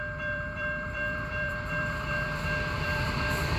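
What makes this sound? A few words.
train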